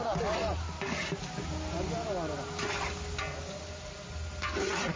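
Metal ladle stirring meat pieces in oil and masala in a large aluminium pot, with the meat sizzling as it fries. The ladle scrapes against the pot in several strokes, with wavering squeaks that rise and fall.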